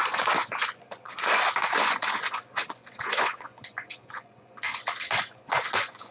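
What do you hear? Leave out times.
Plastic wrappers of sealed trading-card packs crinkling and rustling in irregular bursts as they are handled, cut open with scissors and the cards pulled out.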